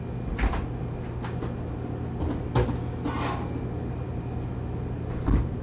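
A few short knocks and clunks of a kitchen door or cupboard being opened and shut, over the steady low hum of a restaurant kitchen's exhaust hood.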